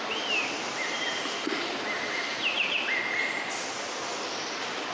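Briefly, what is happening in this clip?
Outdoor ambience.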